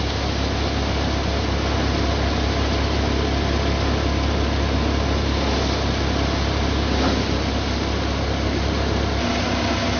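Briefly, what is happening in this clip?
Tractor-driven Dashmesh paddy thresher running.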